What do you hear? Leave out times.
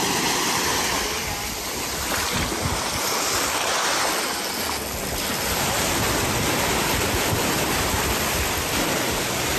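Ocean surf washing onto a beach, swelling and easing as waves break.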